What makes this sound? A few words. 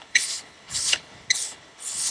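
broom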